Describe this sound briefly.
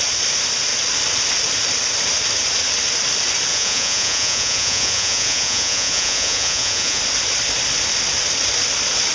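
Small waterfall pouring over rocks and splashing into a shallow pool: a steady rush of water with a strong high hiss.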